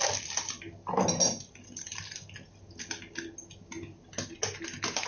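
Foil spice packet crinkling as amchur powder is shaken out of it into a steel saucepan, over irregular crackling from onion pakoras frying in hot oil. The loudest crinkle comes about half a second in.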